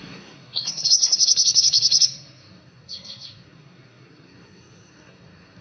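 Male minivet (mantenan) singing: a loud, rapid trill of about ten high notes a second, starting about a second in and lasting about a second and a half, followed by a short phrase of two or three notes. A faint low hum sits underneath.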